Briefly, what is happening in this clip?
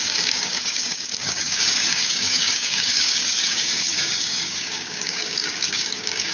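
Shark vacuum cleaner running with its crevice nozzle, sucking up popcorn kernels and small craft bits, with scattered ticks of debris going up the nozzle.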